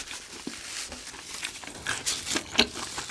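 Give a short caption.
Close-miked chewing and crunching of crispy Korean fried snacks, a dense run of crackly mouth clicks.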